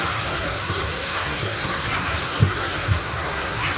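Andouille sausage and okra frying in a pot: a faint, steady sizzle, with a couple of soft knocks in the second half.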